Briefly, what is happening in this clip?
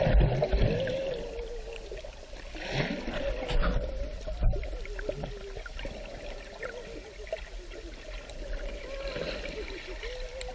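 Muffled underwater water sound: sloshing and gurgling surges as the swimmer's fins churn the water near the surface, heard through an underwater camera.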